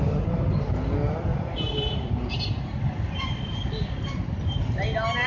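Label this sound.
car horn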